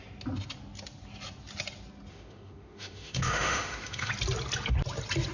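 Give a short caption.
Kitchen knife scraping and slicing the peel off raw sweet potatoes, a long run of short clicks and scrapes as the blade works and peelings drop onto a metal tray.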